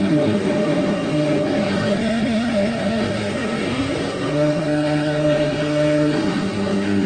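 Sharp microwave oven running, giving a steady low electrical hum while it heats popcorn kernels that have not yet begun to pop.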